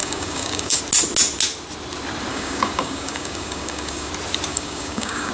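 Four quick, sharp metallic clicks about a second in, then a few light ticks: tweezers and small steel parts handled while the pins are taken out of a brass lock cylinder.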